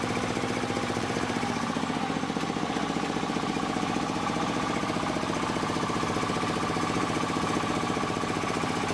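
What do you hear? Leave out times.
Single-cylinder diesel engine running steadily with a rapid, even knock, driving a belt-driven rice milling machine that hums along with it.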